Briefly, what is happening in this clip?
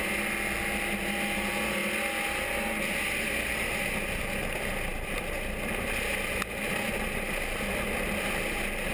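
Vintage dirt-track race car's engine running at speed, heard from inside the cockpit as a loud, steady mix of engine and road noise.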